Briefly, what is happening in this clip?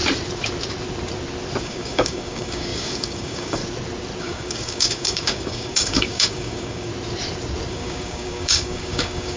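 Hands pulling a compound-cut wooden block apart: the tape and paper pattern crackle and the loose wooden waste pieces click and tap in irregular bursts. A faint steady hum runs underneath.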